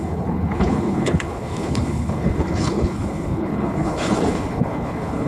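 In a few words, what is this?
car door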